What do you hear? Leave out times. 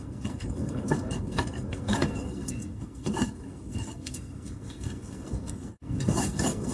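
Wooden chopsticks and a wooden spoon tossing and stirring sauce-coated shredded dried squid in a pan: repeated taps and scrapes of wood against the pan with a rustle of the shreds.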